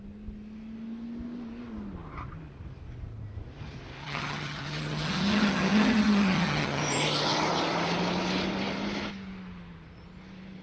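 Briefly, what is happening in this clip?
Mitsubishi Lancer Evolution rally car's turbocharged four-cylinder engine revving up and down through the gears on a special stage.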